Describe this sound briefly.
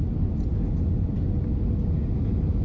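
Steady low rumble of an Airbus A319's cabin on final approach, engine and airflow noise heard from a window seat, with a faint steady hum running through it.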